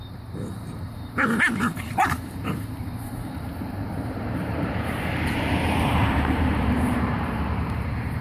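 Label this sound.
puppy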